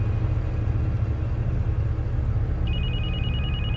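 A steady low rumble, and from about three seconds in a telephone ringing with a fast, trilling two-tone ring, just before the call is answered.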